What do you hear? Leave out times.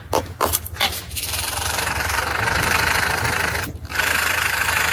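Plastic pens clicking against each other as they are put down and picked up, a quick run of sharp clicks.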